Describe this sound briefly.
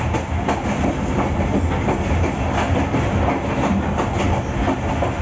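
Coal train hauled by a GEU40 diesel-electric locomotive running along the line, heard from on board: a steady rumble with continuous clattering of the wheels over the rails.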